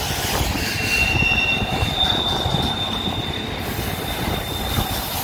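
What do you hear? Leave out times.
Double-stack intermodal freight cars of a BNSF train rolling past close by on the climb, wheels running on the rails with a steady noise.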